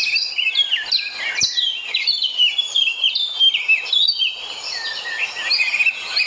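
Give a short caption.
Small birds chirping and calling over a low rumble.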